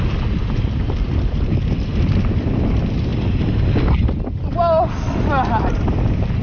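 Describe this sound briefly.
Wind buffeting the camera microphone and mountain-bike tyres rolling over a dirt singletrack, a steady rumbling noise.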